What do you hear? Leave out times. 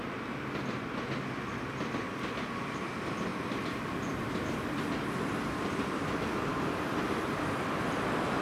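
Meitetsu electric train crossing an old steel girder railway bridge at slow speed: a steady, loud rumble of wheels and rail joints echoing on the steel span, with a faint motor whine.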